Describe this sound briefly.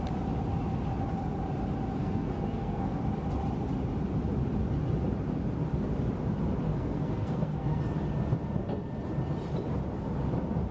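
Kawasaki C151 metro train running at steady speed, about 65 km/h, heard from inside the car: a steady low rumble of wheels on rail with a faint, slowly wavering tone above it.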